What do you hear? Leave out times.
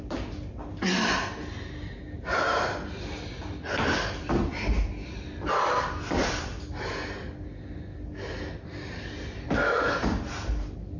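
A woman breathing hard from exertion.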